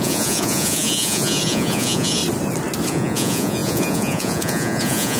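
Burning heap of matchsticks crackling, with irregular small pops and ticks over a steady hiss of flame.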